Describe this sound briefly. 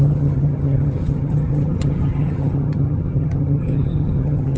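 Car driving at speed, heard from inside the cabin: a steady low rumble of engine and road noise.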